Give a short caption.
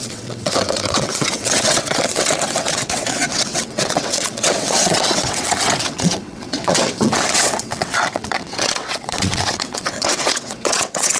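Foil trading-card pack wrappers and plastic packaging being handled and torn open by hand: continuous crinkling and tearing with many sharp crackles.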